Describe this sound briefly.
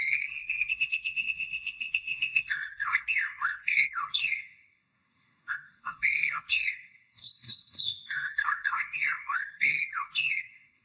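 White-rumped shama (murai batu) singing.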